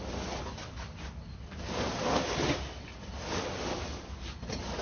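Woven plastic sacks and sheeting rustling and crackling as they are pulled aside and prodded with a snake hook, loudest about halfway through.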